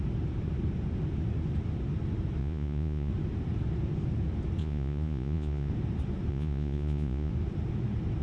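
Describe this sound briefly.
Steady engine and airflow rumble inside the cabin of a Boeing 787-10 airliner in flight.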